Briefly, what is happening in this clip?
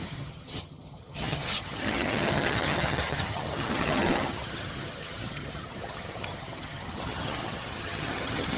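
Small sea waves washing up onto a sandy beach and drawing back.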